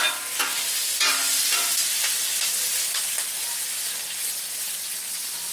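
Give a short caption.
Sliced onions sizzling on a hot oiled flat-top griddle, with sharp clicks and scrapes of metal tongs on the steel as they are turned.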